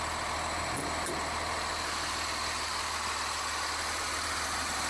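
Cummins 8.3-litre inline-six diesel in a rear-engine school bus idling steadily. Two faint knocks about half a second in.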